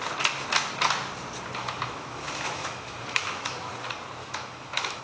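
A run of light, irregular clicks and taps, about two a second, over a steady low hum.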